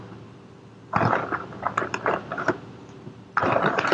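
Plastic snack bag crackling as a hand rummages inside it, in two bursts of short crackles: one about a second in and another near the end.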